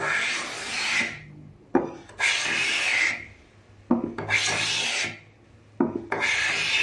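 Wooden hand plane taking four strokes along a board, each starting with a sharp knock as the plane meets the wood, followed by about a second of scraping hiss as it cuts a shaving.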